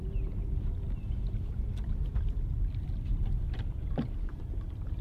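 Wind rumbling over the microphone on an open fishing boat, with a faint steady hum underneath and a few light clicks and knocks, the sharpest about two and a half seconds in.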